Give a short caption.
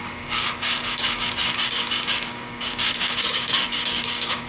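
Chisel in a General sharpening jig rubbed back and forth on a fine DMT diamond sharpening plate.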